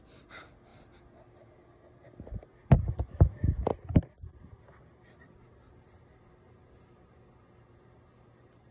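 A phone being handled and set down on a bed, with faint rustling, then a quick cluster of heavy bumps and knocks on the microphone about two and a half to four and a half seconds in. After that only quiet room noise.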